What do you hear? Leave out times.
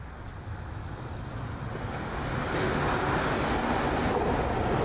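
Indian Railways express train passing at speed.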